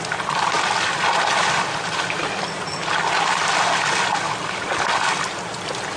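River water sloshing and lapping at the edge of a stone embankment, swelling twice for a couple of seconds each, with a few light knocks and one sharper tap late on.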